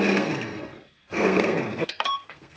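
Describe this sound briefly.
Kitchen tap running as fruit is rinsed.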